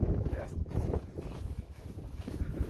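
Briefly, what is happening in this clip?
Footsteps crunching on packed snow as people hike down a trail, an irregular run of steps, with indistinct talking in between.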